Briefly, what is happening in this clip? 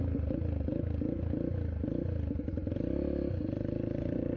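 Small dirt bike engine running steadily as the bike is ridden.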